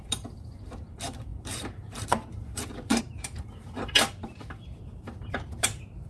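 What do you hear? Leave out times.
Irregular sharp clicks and knocks of metal parts and tools being handled at a Toro Recycler 22 mower's rear drive transmission during a drive belt change. The clicks often come in quick runs, with a steady low hum underneath.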